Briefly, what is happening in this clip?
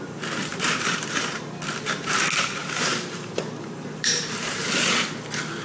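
Plastic cereal-bag liner crinkling and rustling as cereal boxes are handled and closed, in short scattered bursts with a few sharp clicks.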